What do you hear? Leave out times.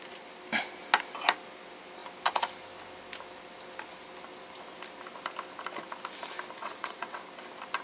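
Irregular plastic clicks and taps, in scattered clusters, as a battery alarm clock is taken apart by hand: its battery pulled out and its back casing handled and pried.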